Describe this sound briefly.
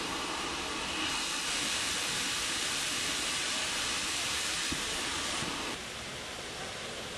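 Akron Brass Conquest industrial fire monitor discharging water: a loud, steady rushing hiss.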